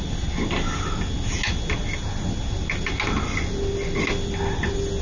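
A few faint, scattered clicks over quiet room hiss: buttons being pressed on a stage-lighting control panel. A faint steady hum comes in briefly past the middle.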